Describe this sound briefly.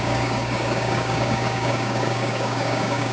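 Steady background machine hum and hiss: a low drone with a faint, thin steady tone above it over an even hiss, unchanging throughout.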